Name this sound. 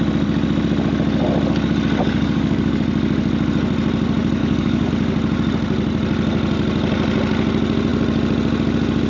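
motorcycle engine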